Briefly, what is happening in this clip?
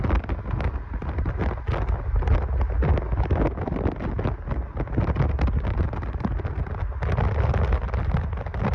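Wind buffeting the microphone of a phone in a car travelling at highway speed, gusting unevenly over a steady rumble of road noise.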